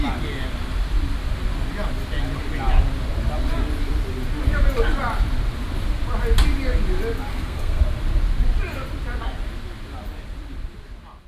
In the square of the temple, Old man, Traffic sound, bird, Play chess and chat
Hsinchu County, Taiwan, 17 August